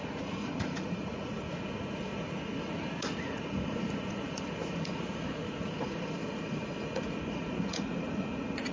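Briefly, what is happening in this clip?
Freshly cut vinyl being weeded by hand: light handling and peeling of the vinyl, with scattered sharp clicks, over a steady faint hum.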